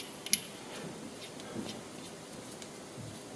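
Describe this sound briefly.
Small machined steel parts clinking as a flanged steel nut is handled and threaded onto a steel spindle. There are a handful of light clinks spread through, some with a brief high metallic ring.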